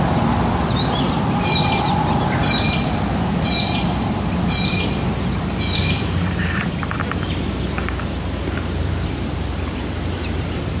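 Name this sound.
bird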